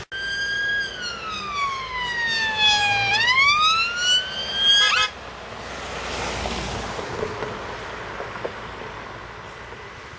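Emergency-vehicle siren wailing: one slow fall and rise in pitch that ends in a few quick chirps and stops about four and a half seconds in, followed by a vehicle driving past.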